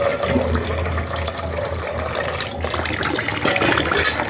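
Water running from a tap pipe into a stainless-steel pot, filling it for boiling. A few short knocks near the end.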